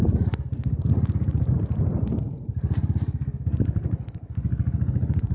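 Royal Enfield Bullet 500's single-cylinder engine running with a rapid, even exhaust beat while riding over a rough, muddy track. The engine note dips briefly twice, at about two and a half and four and a half seconds in, as the throttle eases off.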